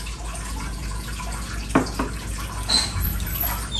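Soup spoon and chopsticks clinking against a ceramic soup bowl while eating noodle soup: one sharp tap about one and a half seconds in, then a few lighter clinks with brief ringing.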